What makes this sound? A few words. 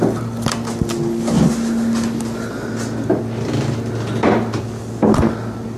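knock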